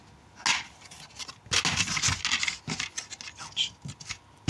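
Plastic DVD case being handled and opened: a few sharp clicks of the case and its hinge with bursts of rustling and scraping in between, the sharpest clicks about a second in, near two seconds in and near the end.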